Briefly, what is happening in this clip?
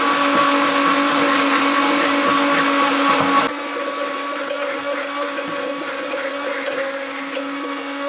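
Hand-held immersion (stick) blender motor running at a steady pitch in a plastic jug, whipping egg, vinegar and oil into mayonnaise.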